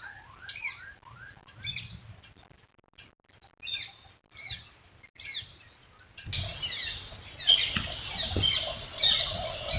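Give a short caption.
House sparrows chirping: a faint, busy run of short, quick chirps.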